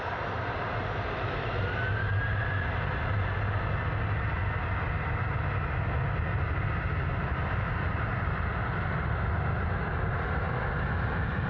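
Airliner engines running with a loud, steady roar, a whine rising briefly about one and a half seconds in.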